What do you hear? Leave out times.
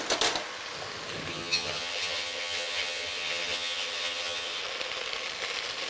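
Onion, carrots, red lentils and diced potatoes frying in oil in a pot, a steady sizzle.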